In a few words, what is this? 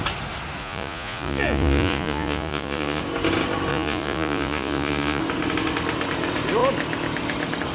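rain and traffic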